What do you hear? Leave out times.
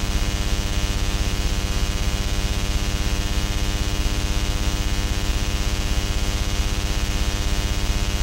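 Electrical mains hum and buzz on an old videotape's audio track, with no programme sound.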